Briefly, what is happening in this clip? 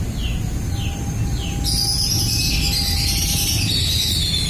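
Birds calling in the background.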